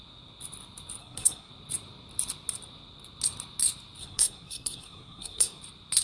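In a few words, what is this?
coins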